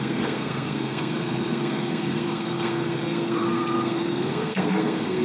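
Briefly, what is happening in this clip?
New Holland B95C backhoe loader's diesel engine running with the hydraulics working the boom and bucket, its hum rising and falling in pitch as the load changes. Occasional sharp knocks.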